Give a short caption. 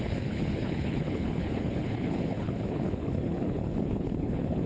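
Steady in-flight noise of an ultralight trike: wind rushing over a wing-mounted camera over the drone of its Rotax engine, loud and unbroken.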